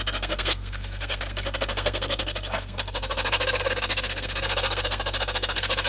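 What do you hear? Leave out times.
Sandpaper being rubbed by hand over a plastic toy cement-mixer drum.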